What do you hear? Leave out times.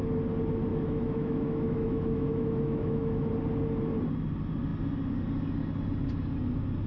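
Kenworth T800 dump truck's diesel engine and road noise heard from inside the cab as the truck pulls steadily up an on-ramp and onto the freeway.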